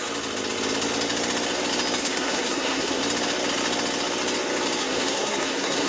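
Husqvarna 120 Mark II two-stroke chainsaw engine idling steadily on its freshly set idle (T) screw. Its speed dips and picks back up briefly near the start, then holds an even idle.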